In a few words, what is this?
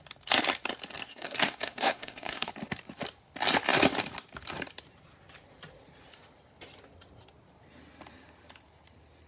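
card pack wrapper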